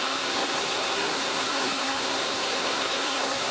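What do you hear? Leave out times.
Electric mixer-grinder dry-grinding coconut and spices without water.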